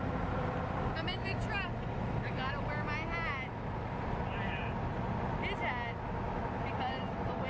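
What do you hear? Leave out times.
Steady road and engine noise inside the cab of a moving vehicle at highway speed.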